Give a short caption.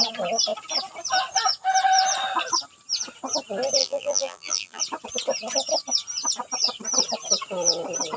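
Domestic chickens clucking as they crowd round feed.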